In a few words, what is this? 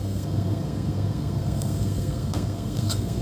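hum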